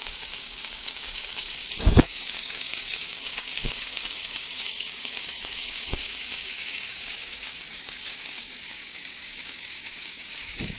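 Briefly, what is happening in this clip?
Food sizzling in frying pans: lamb chops and potato cubes in butter, and green beans, carrots and onion, a steady hiss with a few knocks of a utensil against the pan.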